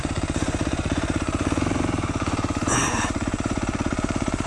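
2021 Yamaha YZ250F's single-cylinder four-stroke engine running at low revs with distinct firing pulses, lifting slightly around two seconds in. A brief sharp noise cuts in about three seconds in.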